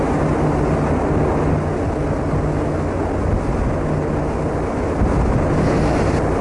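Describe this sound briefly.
Heavy seas crashing against and washing over a cargo ship's deck, with strong wind buffeting the microphone and a low steady hum underneath.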